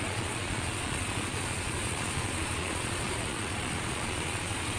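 Steady machinery din in a ship's engine room: an even low hum under a continuous hiss, with no single beat or event standing out.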